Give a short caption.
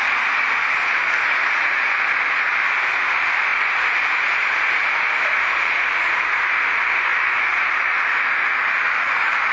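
A steady, even hiss of recording noise with no change and no speech.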